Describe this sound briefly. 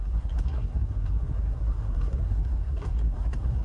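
In-cab noise of a vehicle driving on a gravel road: a steady low rumble of engine and tyres, with scattered short clicks and rattles.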